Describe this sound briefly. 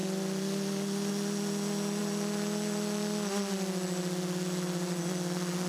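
F330 quadcopter's electric motors and propellers running with a steady whine, heard up close from the camera on the drone.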